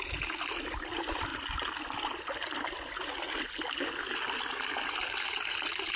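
Shallow muddy water sloshing and splashing steadily as hands grope through it for fish, with many small splashes.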